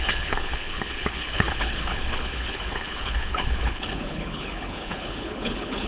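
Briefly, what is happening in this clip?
Narrow-gauge passenger train rolling along the track, heard from an open carriage window.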